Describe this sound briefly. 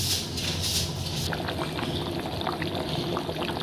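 Chicken curry gravy boiling in a pan after water has been added, a steady bubbling with many small irregular pops as bubbles break.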